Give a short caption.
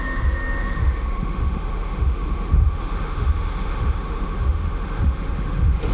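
Engines of slow-moving trucks, a tractor and SUVs running in a queue of traffic on a dirt road.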